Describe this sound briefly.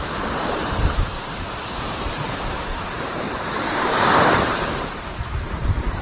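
Small sea waves breaking and washing up the beach.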